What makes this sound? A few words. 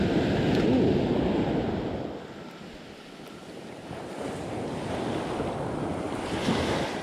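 ocean waves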